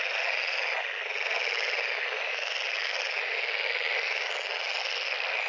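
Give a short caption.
A chorus of many frogs calling.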